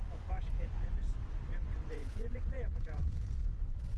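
Indistinct speech from a man talking to a driver at a car window, over a loud steady low rumble of road traffic and wind on the microphone.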